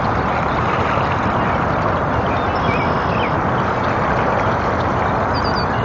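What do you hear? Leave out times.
Lakeshore ambience: a steady wash of wind and lapping lake water, with birds calling briefly now and then.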